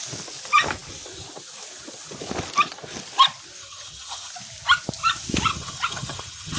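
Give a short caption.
Dog giving short, high yelps about a dozen times at irregular intervals.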